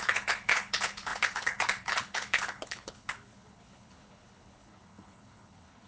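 A small group of people clapping, which dies away a little over three seconds in, leaving a faint low steady hum.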